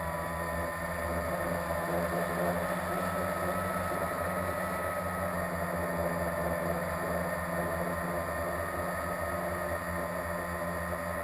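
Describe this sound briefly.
Blade 350QX quadcopter's four electric motors and propellers buzzing steadily in flight, recorded from the camera it carries.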